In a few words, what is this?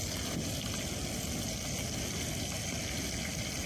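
frying fish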